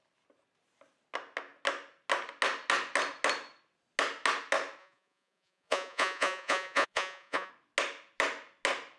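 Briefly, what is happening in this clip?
Steel bolts, nuts and washers clinking and being set down on a plywood board while wheeled steel trolley brackets are positioned.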